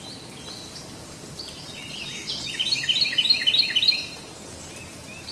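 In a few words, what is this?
songbird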